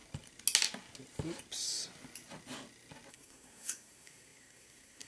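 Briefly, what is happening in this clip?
Hands handling and fitting parts of a hexacopter frame: scattered small clicks and knocks of hard plastic, carbon and metal parts.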